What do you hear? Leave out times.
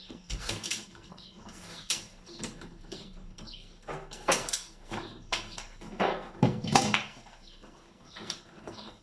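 Plastic-sheathed electrical cables being handled and stripped inside a domestic consumer unit.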